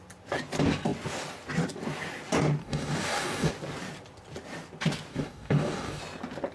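A large, heavy cardboard box handled on a tabletop: several knocks and thumps as it is tipped on edge, set down and turned, the loudest about a second in, with cardboard scraping and sliding in between.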